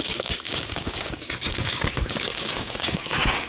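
Plastic shrink wrap crinkling and tearing as it is peeled off a DVD case, in a run of irregular crackles.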